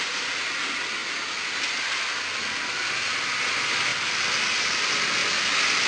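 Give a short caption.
Lego 9V trains running on the track: a steady whirring rattle of the motors and wheels on the rails, louder at times as a train passes close, with a few sharp clicks.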